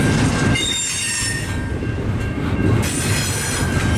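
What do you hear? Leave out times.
A CSX intermodal freight train's container cars roll through a level crossing: a steady rumble of wheels on the rails, with brief high wheel squeals several times and two short dips in loudness. The crossing's mechanical bells ring on steadily underneath.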